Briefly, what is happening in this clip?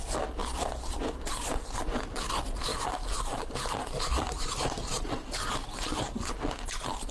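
Compacted shaved ice crunching close to the microphone as it is bitten, chewed and crumbled in the fingers: a dense, continuous run of crisp crackles and crunches.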